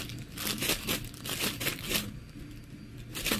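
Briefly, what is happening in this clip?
A baby crinkling and shaking a plastic Lay's potato chip bag.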